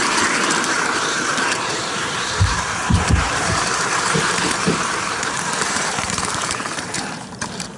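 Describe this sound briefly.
HO-gauge model train camera car rolling along the track close to the microphone: a steady rushing noise of small metal wheels on the rails.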